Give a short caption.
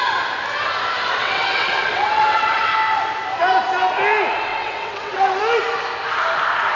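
Young teammates on the pool deck shouting and cheering on swimmers during a freestyle race, many overlapping drawn-out yells that go on throughout.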